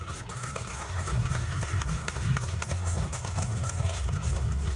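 Egg whites and powdered sugar being beaten by hand in a stainless steel bowl: fast, steady clicking and scraping of the utensil against the steel, with a low rumble beneath.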